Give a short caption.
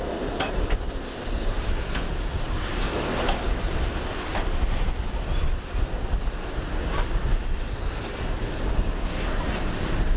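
Kobelco SK200 hydraulic excavator working: its diesel engine and hydraulic pump run with a steady whine.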